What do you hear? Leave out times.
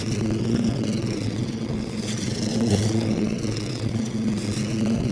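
Engine of a DR Scout walk-behind brush mower, running steadily under load as it mows tall overgrown grass.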